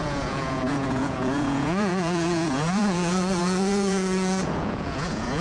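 Yamaha YZ125 single-cylinder two-stroke motocross engine revving hard under the rider's throttle, its pitch climbing and dipping through gear changes. The revs hold high, drop away sharply about four seconds in, then climb again near the end.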